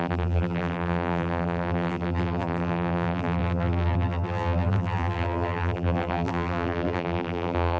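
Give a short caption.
Steady drone of a nearby aircraft engine running, with a low steady hum.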